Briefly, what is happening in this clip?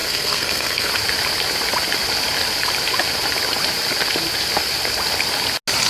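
Eel pieces deep-frying in a wok of hot oil: a steady sizzle full of small pops and crackles.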